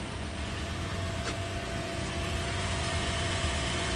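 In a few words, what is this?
car engine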